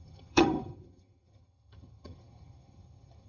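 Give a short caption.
Two loud, sharp metallic cracks from a rusted, seized leaf-spring bolt under heavy force from a long breaker bar.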